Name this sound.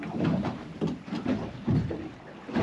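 wind and waves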